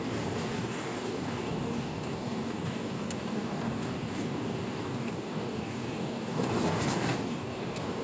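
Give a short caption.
Steady road and engine noise heard inside the cabin of a moving car.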